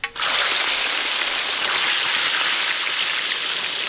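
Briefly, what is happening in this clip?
Open-fire outdoor cooking.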